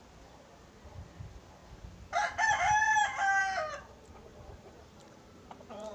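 Rooster crowing: one loud crow of about a second and a half, followed near the end by a shorter, fainter call.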